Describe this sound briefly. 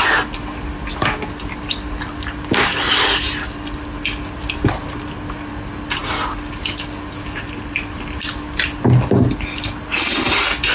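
Close-up wet eating sounds of a person gnawing and sucking sticky braised pork trotters: scattered bursts of lip smacking, sucking and chewing, with a faint steady hum underneath.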